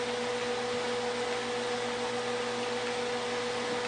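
Steady electric motor hum over an even whirring hiss from a running fan-type appliance, with a few faint clicks.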